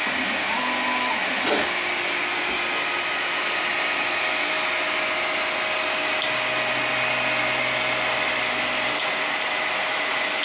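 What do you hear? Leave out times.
Large home-built 3D printer running: a steady fan whir under short motor whines that step from one pitch to another as the print head moves.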